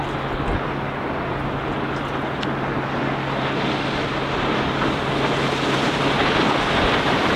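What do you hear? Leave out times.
A Doral Monticello sports cruiser's Mercruiser 4.2-litre D-Tronic six-cylinder diesel running at planing speed, a steady drone over the rush of water.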